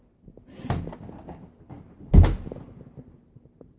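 Two dull thumps about a second and a half apart, the second louder and deeper, followed by a few faint clicks.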